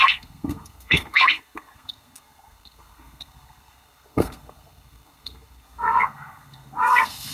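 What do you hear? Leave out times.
Caged quail calling.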